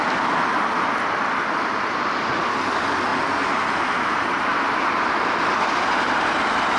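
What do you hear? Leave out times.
Road traffic passing on the street: a steady hiss of car tyres and engines that swells and eases as vehicles go by.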